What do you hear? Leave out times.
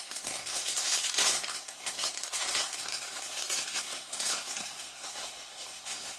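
Marinated pork belly slices frying in a skillet.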